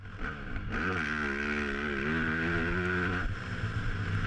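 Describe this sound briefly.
Motocross bike engine revving hard and shifting during a lap: the pitch repeatedly climbs, drops at each shift or throttle-off, and climbs again, over a steady rushing noise.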